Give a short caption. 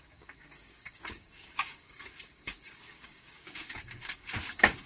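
A steady high insect chorus.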